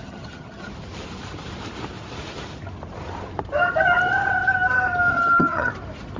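A single loud animal call, held for about two seconds and dropping in pitch at the end, starting about three and a half seconds in.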